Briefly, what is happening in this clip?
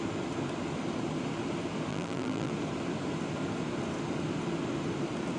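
Steady airliner cabin noise during the descent to land: jet engines and rushing air heard from inside the cabin, an even, unchanging low rush.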